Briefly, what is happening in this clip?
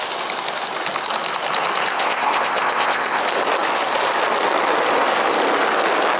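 Gauge 1 live-steam locomotive running with its train on a garden track: a rapid beat of steam exhaust mixed with the clatter of wheels on rail.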